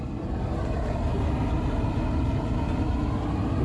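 Single-burner LPG pressure stove with its gas valve opened and the burner lit, giving a steady rushing flame noise that grows a little louder in the first second and then holds.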